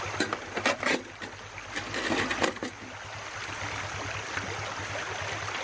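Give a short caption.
Shallow stream water running steadily around the sluice box.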